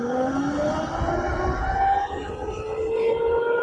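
Tuned electric dirt bike's motor whining under hard acceleration, several tones climbing steadily in pitch as speed builds, over low wind and road rumble.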